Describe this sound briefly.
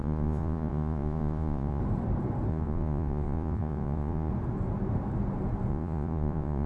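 Steady road and tyre rumble heard inside the cabin of a Porsche Taycan Turbo S, an electric car, cruising at constant speed on cruise control, with a faint steady hum underneath and no engine note.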